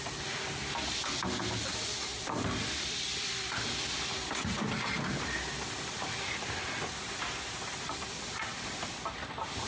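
Steady hiss and hum of running packaging machinery, broken by sharp clatters and knocks of wooden trim boards set down and slid in a stainless-steel conveyor trough, with a burst of several knocks about four and a half seconds in.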